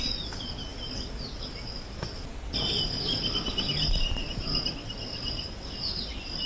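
Birds chirping and calling over a steady high-pitched insect drone, with a fast trill in the middle and a single soft thump about four seconds in.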